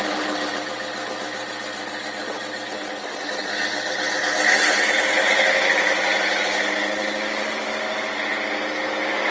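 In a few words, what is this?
car engine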